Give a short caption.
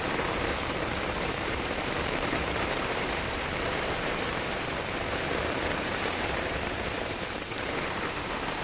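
Heavy rain pouring down steadily, a dense, even hiss of countless drops.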